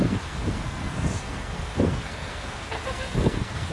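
Wind buffeting a phone's microphone during a bike ride: a low, noisy rumble that swells in three gusts.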